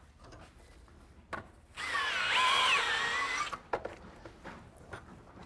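Cordless drill spinning a uniburr chamfering bit against the end of a 3/8-16 threaded-rod stud held in a vise, cutting a chamfer for a second or two; its motor whine rises and falls over the grinding of the bit. Light handling clicks come before and after.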